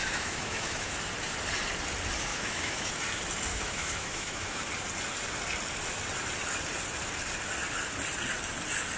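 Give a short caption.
Waterfall spilling down wet rock, with drops spattering onto the pool below: a steady hiss of falling water with fine scattered taps.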